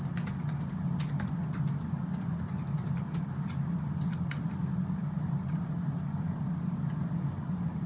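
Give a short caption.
Typing on a computer keyboard.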